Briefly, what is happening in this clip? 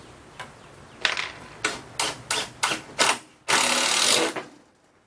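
Handheld power drill driving screws into a wooden frame: a string of short trigger bursts.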